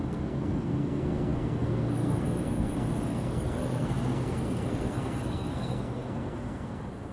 Hamilton Park, Allentown, PA, USA - South Muhlenberg Street
Here you can hear the constant traffic that passes through Hamilton Street, however, you can still hear the Muhlenberg Bell toll even at this distance from the bell tower.